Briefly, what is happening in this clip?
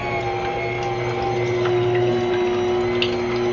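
Omega Cold Press 365 slow masticating juicer running as lemons, carrots and apples are pushed through its auger: a steady motor hum, wavering slightly in pitch now and then, with a few faint clicks.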